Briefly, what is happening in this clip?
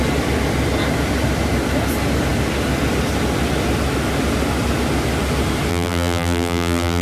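Steady running noise inside a city bus.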